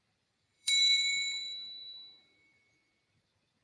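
A metal triangle struck once about a second in, giving a bright, high ring that fades away over about a second and a half.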